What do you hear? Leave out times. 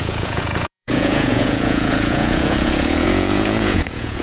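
Husqvarna dirt bike engine running at low revs with an even, rapid pulse.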